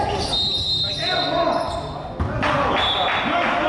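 Basketball bouncing on a hardwood gym floor, with voices chattering and echoing in a large gymnasium.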